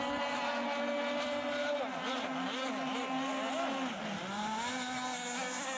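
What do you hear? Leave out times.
Several radio-controlled racing speedboats running at speed, their small engines whining together at high pitch.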